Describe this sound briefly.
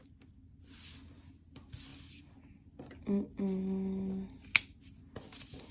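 Paper stickers and their backing sheet rustling as they are handled and picked off with metal tweezers.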